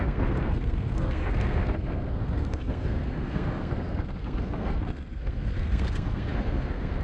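Wind buffeting the onboard camera's microphone as a mountain bike rolls fast over loose dirt and gravel singletrack, with tyre rumble and small rattles from the bike, easing briefly about five seconds in.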